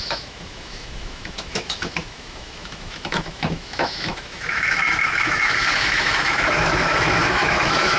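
Model train running on the layout's track: a steady mechanical whirr with a light rattle that sets in about four seconds in. A few faint clicks come before it.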